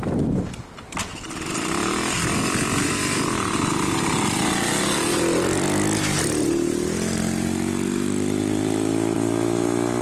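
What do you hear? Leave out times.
Mini motorcycle engines running and revving, their pitch rising and falling as the bikes ride off.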